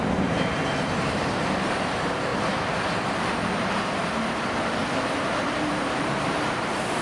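SBB Re 4/4 electric locomotive hauling a passenger train along an underground station platform, a steady rumble of wheels on rail with a faint motor hum as it approaches.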